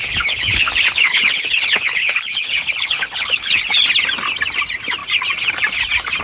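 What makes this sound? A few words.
chicken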